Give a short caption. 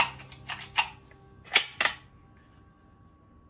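Sharp clicks from the reassembled Stevens Model 258A bolt-action shotgun being handled.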